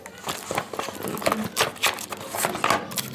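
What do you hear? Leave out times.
A cardboard smart-watch box being handled: irregular clicks, scrapes and crinkles of card and packaging as it is slid and turned over.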